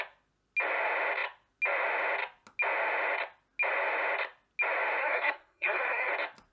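Vaisala RS41 radiosonde's telemetry heard through the speaker of a Baofeng handheld ham radio tuned to 403.900 MHz: eight short data bursts, about one a second, each opening with a brief tone. It shows the sonde, just switched back on, is still transmitting.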